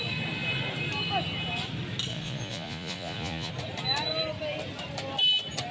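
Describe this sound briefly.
Busy street ambience: steady traffic noise with car horns sounding now and then, and people talking in the background. Short clicks and scrapes from a metal spatula working egg on a steel griddle.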